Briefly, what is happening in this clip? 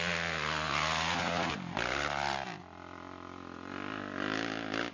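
ATV engines running and revving, their pitch rising and falling.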